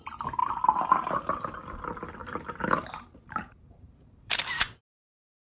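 Liquid poured from a bottle into a glass mug for about three seconds. Then a short click and a camera shutter sound near the end.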